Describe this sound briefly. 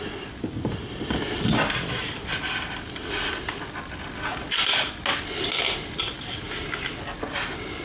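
Scattered sharp plastic clicks and handling noise from a USB cable plug and a rechargeable power-bank hand warmer being worked by hand.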